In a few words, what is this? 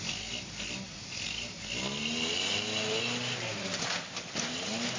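truck engine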